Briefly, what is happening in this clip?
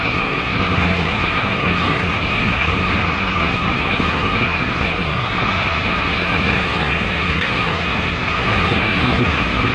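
Inside a bus travelling through a road tunnel: a steady drone of engine and tyre noise with a constant high whine running through it.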